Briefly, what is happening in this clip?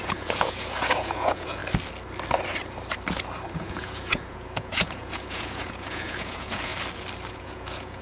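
Plastic wrap and packaging crinkling and rustling in the hands as a baseball is unwrapped, with scattered small clicks.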